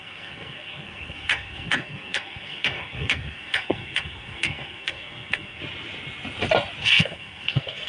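A run of about ten sharp, evenly spaced clicks, a little over two a second, starting about a second in, then a few louder knocks near the end.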